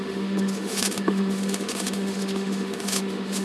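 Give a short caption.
Kraft-paper cones and foil-wrapped chocolates being handled and set down: irregular crinkling, rustling and light tapping, over a steady low hum.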